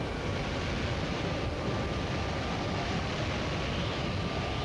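Wind of a close F4 tornado blowing across a camcorder microphone: a loud, steady, deep rushing noise with no breaks.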